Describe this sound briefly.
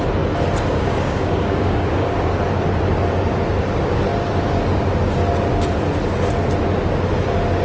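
Steady low rumble of a large container ship's machinery as the Evergreen L-type ship passes close by under way, with a faint steady hum running over it.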